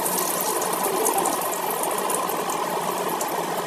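Potatoes frying in hot oil in a pan: a steady sizzle with fine crackles throughout.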